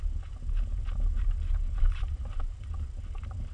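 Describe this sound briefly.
Steady low wind rumble on the microphone, with a quick patter of a Pembroke Welsh corgi's paws running on grass.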